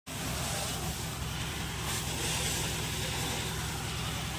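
A pressure washer's water jet hissing against a truck's steel body, over the steady hum of the washer's pump motor, after a momentary break just after the start.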